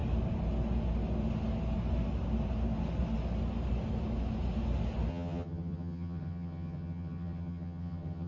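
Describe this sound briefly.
Road and engine noise inside a Volvo 9600 sleeper coach cruising on a highway: a steady low rumble with tyre and wind hiss.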